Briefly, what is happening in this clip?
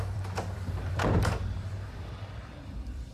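A wooden room door being pulled shut: a few light clicks of the handle.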